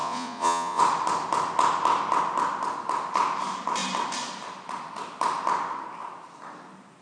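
Rubber-tipped pestle pounding oven-dried soil in a mortar to break it into individual grains: an even run of taps, about two to three a second, that stops near the end.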